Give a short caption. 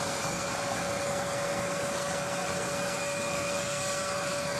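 Embraer ERJ-175 jet on the ramp with a loud, steady jet noise.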